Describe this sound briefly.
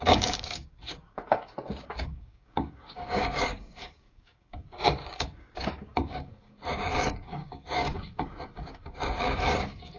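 Hand carving tool (gouge or chisel) cutting and scraping into cottonwood bark.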